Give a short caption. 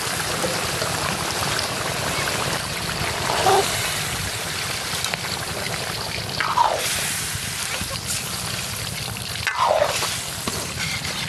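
Chicken and potato curry frying in oil in a pot while it is stirred: a steady sizzle, with four short falling squeaks over it.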